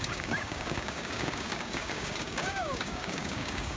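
Hail falling hard onto the pavement, parked cars and the umbrella overhead: a dense, steady clatter full of sharp ticks.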